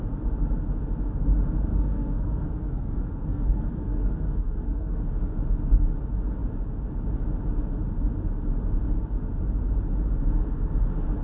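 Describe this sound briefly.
Steady low rumble of road and engine noise inside a moving car, picked up by a windshield dashcam's microphone while driving at road speed.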